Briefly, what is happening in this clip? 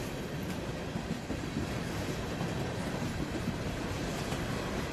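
Norfolk Southern freight train of covered hopper cars passing at a steady pace, its wheels running over the rails in an unbroken rumble.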